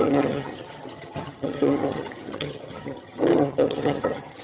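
Wooden spoon stirring sliced potatoes through a thick tomato and yogurt masala in an aluminium pot, in uneven strokes that scrape and knock against the pot. The loudest stroke comes about three and a half seconds in.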